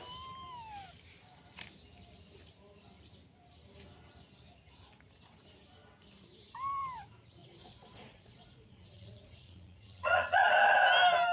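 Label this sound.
animal call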